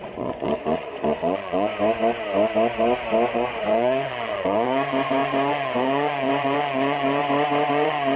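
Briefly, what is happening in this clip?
Poulan two-stroke chainsaw engine starting and being revved up and down in quick repeated blips.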